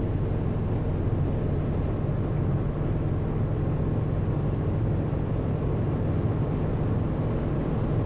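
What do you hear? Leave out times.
Steady road, tyre and engine noise inside a car cruising at motorway speed, mostly low-pitched and unchanging throughout.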